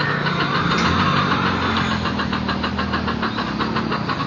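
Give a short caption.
A fast, even pulsing runs in the background.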